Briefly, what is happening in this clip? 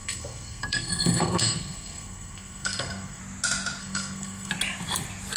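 Steel tools clinking and clanking together: a long steel pipe knocking against an adjustable wrench and a flywheel puller. About a dozen sharp ringing metal knocks.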